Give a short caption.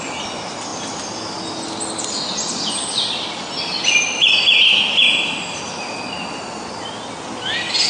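Songbirds singing, phrase after phrase of clear whistles and quick trills, over a faint steady background noise.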